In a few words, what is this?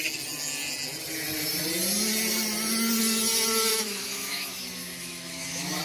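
race car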